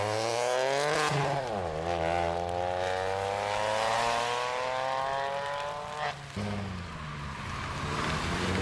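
Ford Fiesta hatchback accelerating hard away, its engine revving up through the gears. The revs climb, drop at an upshift about a second in, pull steadily up through the next gear, drop again at a second shift around six seconds in, then climb once more.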